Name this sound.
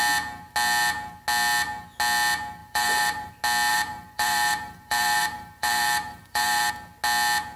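alarm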